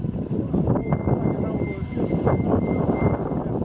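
City street traffic noise with wind buffeting the microphone, a steady rumble. A thin, high, steady whine sounds from about a second in until past three seconds.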